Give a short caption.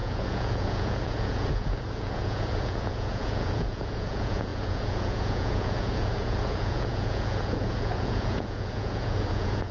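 Steady hiss and low hum of an old optical film soundtrack, with no speech.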